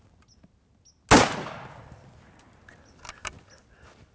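A single shot from an H&K 770 semi-automatic rifle in .308 Winchester, one sharp crack about a second in that echoes and fades over about a second. A few light clicks follow, with a sharper cluster near the end.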